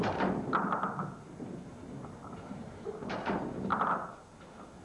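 Clatter in a candlepin bowling alley: two sharp knocks with a short ringing after each, about three seconds apart, over the steady murmur of the hall.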